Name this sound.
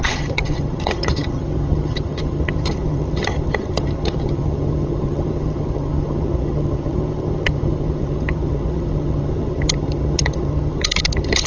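handling noise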